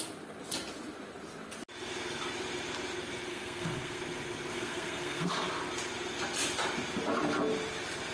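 Metal parts being handled during an engine teardown: scattered clanks and knocks, louder and more frequent in the second half, over a steady hum.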